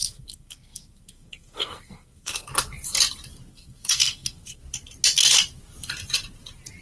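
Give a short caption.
Scattered small clicks and rattles of hard plastic being handled: Beyblade Burst tops and a launcher being picked up and set up for the next battle.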